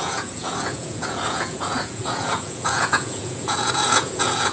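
Hens clucking faintly: a loose string of short, soft clucks.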